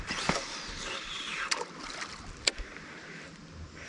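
Three short clicks and knocks of fishing gear being handled in a small boat, about half a second, a second and three quarters, and two and three quarter seconds in, over a soft wash of water and wind.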